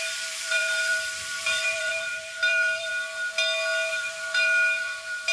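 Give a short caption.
Southern 401, a 2-8-0 steam locomotive, venting steam from its open cylinder cocks.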